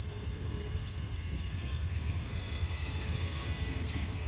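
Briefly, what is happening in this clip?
Train rounding the sharp Horseshoe Curve.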